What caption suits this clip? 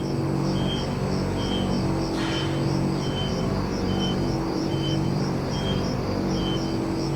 Sound effects > Other mechanisms, engines, machines
Parabolic antenna ambience
recorded at Medicina Radio Observatory with zoom h6